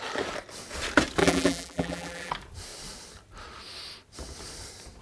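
Light clicks, taps and rustles of small screws and wooden blocks being handled and set onto a workbench jig. The taps come thickest in the first two and a half seconds, then give way to quieter rubbing and shuffling.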